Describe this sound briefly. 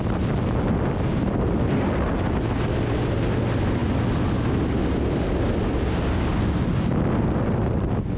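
Motorcycle engines running steadily at highway speed, buried under heavy wind rushing over the microphone.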